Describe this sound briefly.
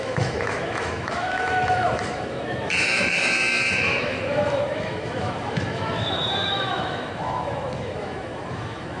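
A basketball being dribbled on a hardwood gym floor, with voices of players and spectators echoing in a large hall.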